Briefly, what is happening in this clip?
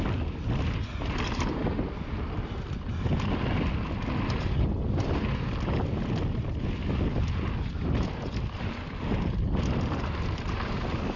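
Wind buffeting the microphone of a mountain bike descending a dirt trail, mixed with tyre noise and frequent short knocks and rattles from the bike over the rough ground.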